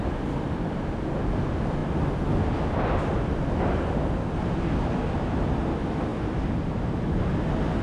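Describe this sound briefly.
Steady road and traffic noise from a car driving through city streets: a continuous rumble with a low, steady hum.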